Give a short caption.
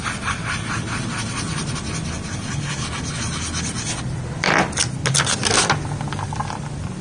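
A wooden drawer pull rubbed in small circular strokes over printing paper on an inked linoleum block: a soft, steady scratchy rubbing as the print is burnished by hand for solid blacks.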